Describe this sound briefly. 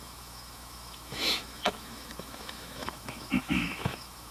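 Scattered sharp clicks and light knocks of ear muffs and rifle cartridges being handled.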